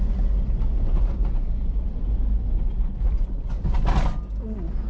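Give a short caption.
A four-wheel drive's engine runs with the rumble of tyres on a steep, rutty dirt track, heard from inside the cabin.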